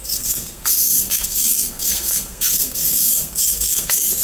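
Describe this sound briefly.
Miniature RC car's tiny motor and gears whirring in repeated bursts as it is driven back and forth on a wooden tabletop, with a scatter of small clicks and scuffs.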